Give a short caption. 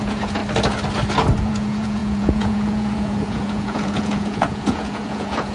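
Rear compactor of a Mercedes Econic refuse truck (Faun Variopress body) crushing an upholstered armchair into the body. The engine runs steadily under the hydraulic load while the chair's wooden frame cracks and snaps in sharp knocks.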